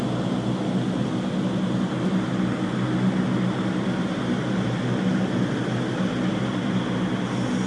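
Vertical wind tunnel for indoor skydiving running at flying speed: a steady, unbroken rush of air over a deep, even fan hum.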